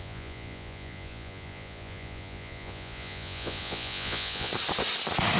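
Ground fountain firework spraying sparks: a hiss that grows louder over a few seconds, with scattered crackles, then cuts off suddenly near the end.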